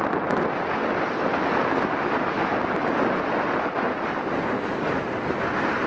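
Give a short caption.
Skis sliding and scraping over snow, with wind rushing across the action camera's microphone: a steady rushing noise.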